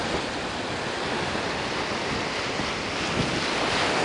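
Shallow ocean surf washing and breaking around the wader, a steady noise, with wind buffeting the microphone.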